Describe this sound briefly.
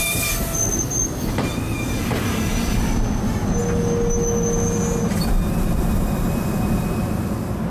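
NJ Transit ALP-45DP locomotive and its bilevel passenger coaches passing close by at speed. Steady wheel-on-rail rumble with clicks over rail joints and scattered high wheel squeals.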